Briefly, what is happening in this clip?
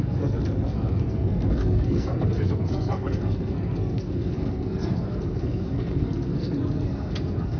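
Vande Bharat Express train running, heard inside the coach: a steady low rumble with scattered faint clicks.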